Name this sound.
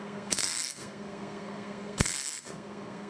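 MIG welder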